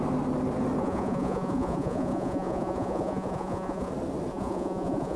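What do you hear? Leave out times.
Helicopter flying overhead: a steady drone of engine and rotor with a low hum, gradually fading as it moves away.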